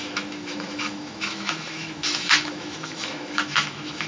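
A sheet of letter-size paper rustling and crackling as fingers fold it and press creases flat. There is one sharp paper snap about two and a half seconds in and a few smaller clicks near the end.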